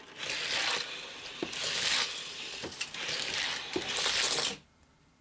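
Several Hot Wheels die-cast cars rolling fast down orange plastic track: a steady rushing rattle with a few sharp clicks, cutting off sharply near the end as the cars run out.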